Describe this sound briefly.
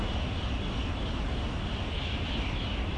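N700-series Shinkansen bullet train passing through the station at high speed.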